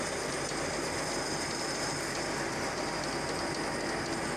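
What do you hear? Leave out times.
Conventional metal lathe running under load while a boring bar cuts the inside of a metal ring held in the chuck: steady dense machine noise with the hiss of the cut and occasional faint ticks.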